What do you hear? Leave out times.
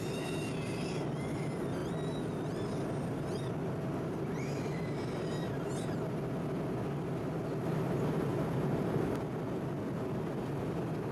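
Steady drone inside an Airbus A330-200's cabin in flight: engine and airflow noise.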